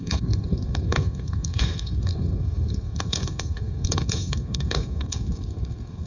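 Wood campfire crackling: sharp, irregular pops, about seven of them in a few seconds, over a faint high hiss and low background noise.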